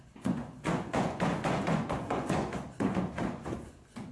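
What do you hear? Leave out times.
Wooden rolling pins rolling and knocking on a floured steel bakery worktable, with repeated thuds as dough and pins are set down.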